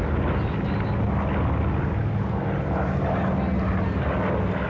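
North American B-25 Mitchell bomber flying past, its twin Wright R-2600 radial engines and propellers making a steady, rough drone.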